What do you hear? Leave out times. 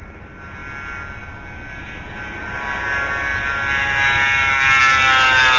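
Fairchild Republic A-10 Thunderbolt II's twin TF34 turbofan engines whining at takeoff power as it rolls down the runway.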